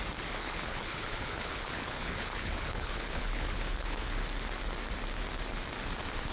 Taomi Ln., Puli Township, Taiwan - Thunderstorm
Walking in a small alley, Thunderstorm, The sound of water streams